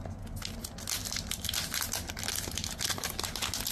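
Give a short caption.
Foil trading-card pack wrapper being torn open and crinkled by hand.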